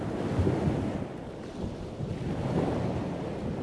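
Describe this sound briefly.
Sea waves surging and washing against a rocky shore, with wind buffeting the microphone.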